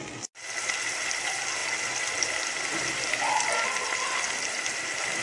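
Diced chicken frying in oil in a pan, sizzling and bubbling steadily with small scattered pops as its released juices cook off.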